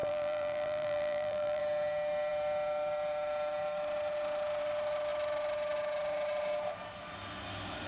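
CNC router spindle whining at a steady pitch as its bit cuts a curved wooden chair part. About three-quarters of the way through, the steady whine fades and a rougher, noisier cutting sound takes over.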